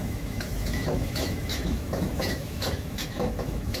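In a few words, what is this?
wok stir-frying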